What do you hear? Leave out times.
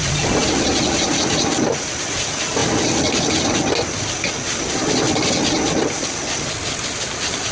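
Fried rice frying in a hot wok: steady sizzling that swells and fades in stretches, with sharp clanks and scrapes of a steel ladle against the wok now and then.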